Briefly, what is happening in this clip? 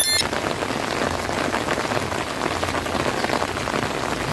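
Heavy rain falling steadily.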